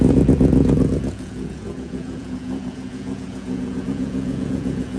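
An engine running steadily at one constant pitch, not revving; it is loud for about the first second, then drops to a lower level and keeps running.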